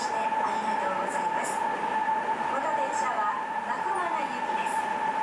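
Interior running noise of a Sapporo Namboku Line 5000 series rubber-tyred subway car under way between stations, with a steady high-pitched tone that holds one pitch over the running noise.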